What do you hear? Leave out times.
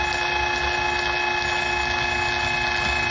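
Electric linear actuator's small motor whining steadily as it extends its rod, driven in the choke step of a generator auto-start sequence.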